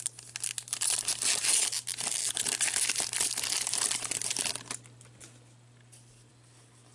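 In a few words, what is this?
card pack wrapper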